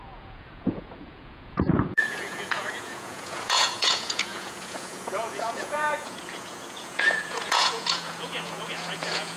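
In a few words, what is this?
softball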